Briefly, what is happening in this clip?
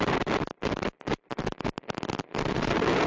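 Firecrackers exploding.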